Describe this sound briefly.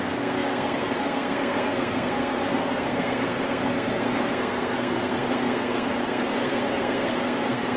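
A powered-up 1997 Bridgeport PowerPath 15 CNC lathe humming steadily, with a few steady tones in the hum, while its control boots and runs its self test.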